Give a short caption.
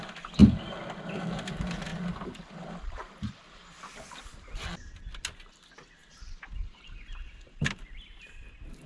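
Irregular sharp knocks and thumps on a small boat as a trotline is hauled in hand over hand, and its stone sinkers and the wet rope are dropped onto the deck.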